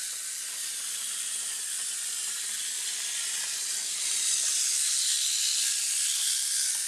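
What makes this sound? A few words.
hiss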